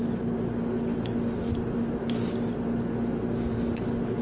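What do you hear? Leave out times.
Scattered small clicks and rustles of fingers untwisting and separating the copper twisted pairs of a Cat5e cable, over a steady low hum.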